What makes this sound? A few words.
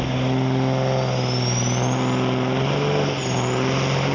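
truck engine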